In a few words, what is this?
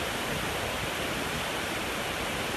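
rain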